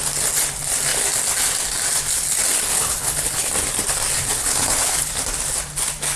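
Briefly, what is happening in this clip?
Clear plastic roasting bag crinkling and rustling faintly under the hands as kitchen twine is wrapped and tied around it.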